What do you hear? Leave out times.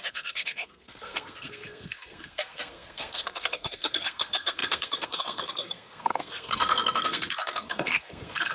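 Woodworking tools on a wooden block: fast, repeated scraping and rubbing strokes of wood being worked.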